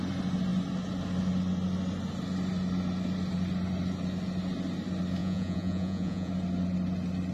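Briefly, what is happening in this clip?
Rice combine harvester's engine running steadily as it harvests, a steady low drone.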